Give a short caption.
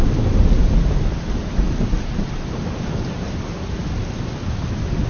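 Steady rain with rolling thunder.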